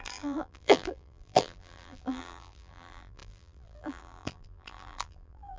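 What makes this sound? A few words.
cough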